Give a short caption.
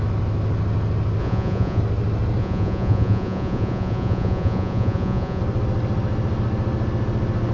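Cessna 210 Centurion's six-cylinder piston engine and propeller running at low, steady taxi power, a constant drone heard from inside the cockpit.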